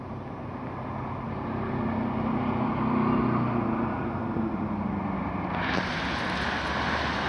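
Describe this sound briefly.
Tram running around a turning loop, heard from on board.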